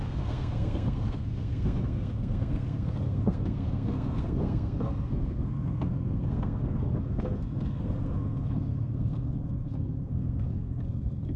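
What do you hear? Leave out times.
A small boat's motor running steadily under way, with wind noise on the microphone.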